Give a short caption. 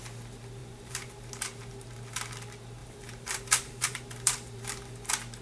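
Rubik's Cube being solved by hand: the plastic layers are turned with irregular sharp clicks, often in quick clusters of two or three, over a steady low hum.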